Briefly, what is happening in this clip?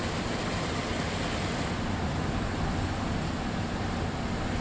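John Deere S780 combine harvester running steadily, a constant drone with a few held hum tones and a broad hiss.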